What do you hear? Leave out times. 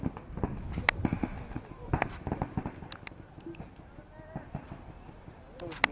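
Paintball markers firing.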